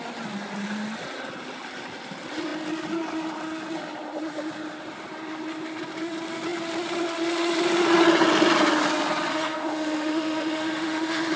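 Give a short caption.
Aquacraft Motley Crew RC speedboat's brushless electric motor and propeller whining at a steady pitch as it runs on the water. It grows louder and fainter as the boat makes its passes, with a hiss of spray on the nearer ones. It is running on two 2S 5000 mAh packs in series, which the owner finds short of power.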